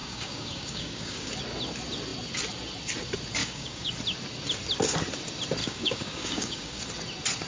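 Chickens clucking, with many short high chirps scattered throughout. Several sharp clicks and knocks sound over them, the loudest about five seconds in.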